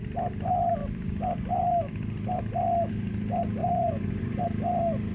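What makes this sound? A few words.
dove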